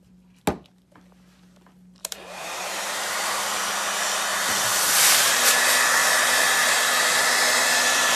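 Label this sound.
hair dryer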